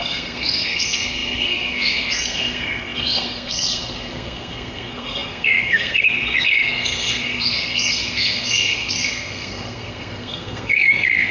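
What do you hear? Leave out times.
Red-whiskered bulbul singing.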